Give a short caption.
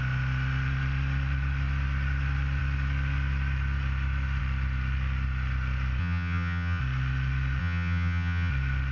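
Ducati 900 SS air-cooled L-twin engine pulling away from a stop.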